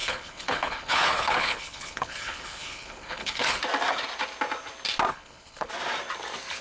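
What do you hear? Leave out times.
Chimney inspection camera and its cable being lowered down a tiled flue: irregular scraping and rubbing against the flue tiles, with several sharp knocks.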